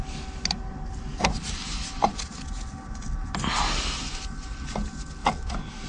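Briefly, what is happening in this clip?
Scattered light clicks and taps of small metal parts being handled and fitted, with several heavy breaths or sighs over a steady low hum.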